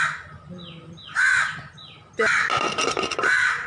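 Crows cawing: a harsh caw at the start, another about one and a half seconds in, then a longer run of overlapping caws near the end. Short falling chirps of a smaller bird come in between.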